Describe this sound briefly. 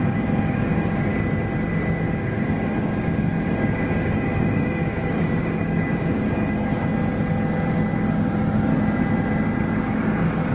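Helicopter in cruising flight, heard from inside the cabin: a steady low drone from the engine and rotor, with a steady high whine running over it.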